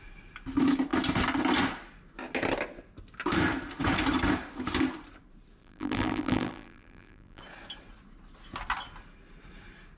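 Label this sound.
tools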